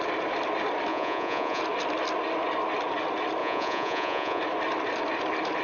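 Model train running along its track, heard from on board: a steady running noise of motor and wheels on rail, with faint irregular clicks.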